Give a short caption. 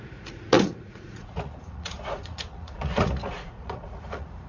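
Knocks, clicks and rattles of plastic and metal parts as the Stihl HLA 65 pole hedge trimmer is handled and its cutting head is pivoted to a new angle.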